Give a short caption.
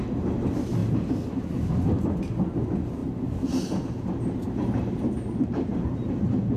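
Toyama Chihō Railway 10030 series electric train (the former Keihan 3000 series) running at speed, heard from inside the car: a steady low rumble with an occasional click of the wheels over rail joints.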